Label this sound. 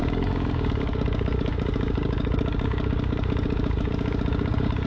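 outboard motor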